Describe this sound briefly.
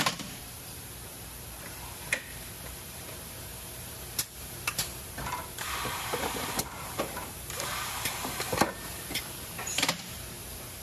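Industrial machine running with a steady hum, broken by sharp mechanical clacks and several short bursts of air hissing, typical of pneumatic valves and cylinders cycling.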